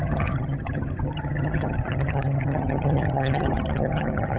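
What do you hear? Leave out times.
Water sloshing and gurgling, with scattered sharp clicks, as picked up by a camera on a spearfishing dive.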